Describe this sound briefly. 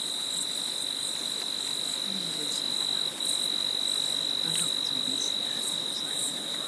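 Evening insect chorus: a steady, high, single-pitched trill that never lets up, with fainter rapid flickering chirps above it.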